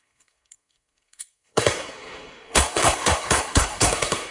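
Glock 42 .380 ACP pocket pistol firing: one shot, then about a second later a rapid string of about seven shots, each trailing off in echo.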